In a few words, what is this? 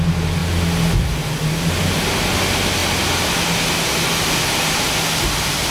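dump truck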